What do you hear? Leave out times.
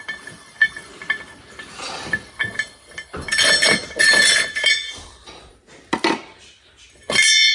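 Jet-ski pump impeller being spun off its shaft threads by hand inside the pump housing.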